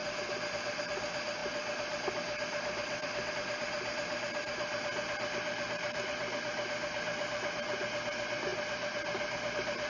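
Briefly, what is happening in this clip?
Antique refrigeration compressor running steadily as it pumps pressure up on the high side.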